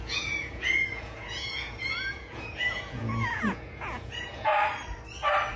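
One-week-old XL American Bully puppies squeaking and whining over and over in short, high, falling squeaks, with two louder cries about four and a half and five and a half seconds in.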